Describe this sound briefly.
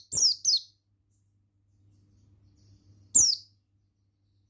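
Pleci buxtoni white-eye singing.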